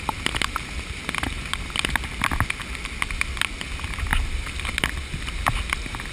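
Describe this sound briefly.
Rain falling in a storm: irregular sharp ticks of drops striking the GoPro's waterproof housing, over a steady hiss of rain and running floodwater.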